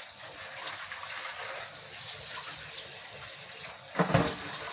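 Kitchen tap running into a sink while hands wash food in a plastic basin, with water splashing steadily. There is one louder thud about four seconds in.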